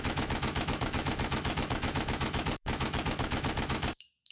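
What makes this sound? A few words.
gunfire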